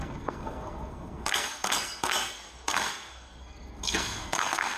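Sig Sauer 522 SWAT .22 LR semi-automatic rifle firing about seven quick shots in uneven strings, each a sharp crack trailing off in a short echo.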